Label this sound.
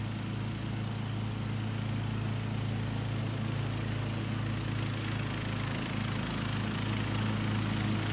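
ride-on mower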